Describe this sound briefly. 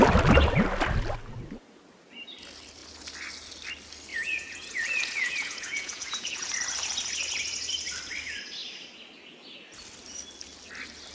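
Small birds chirping and twittering, many short calls overlapping in an outdoor birdsong ambience.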